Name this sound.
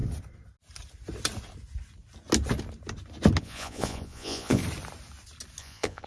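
knocking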